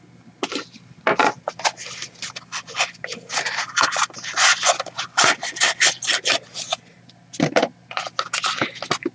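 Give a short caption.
Cardboard trading-card box of Upper Deck The Cup hockey cards being opened and emptied by hand: irregular scrapes, rustles and light taps as the box is worked open and the cards slide out and are set down. A low steady hum lies underneath.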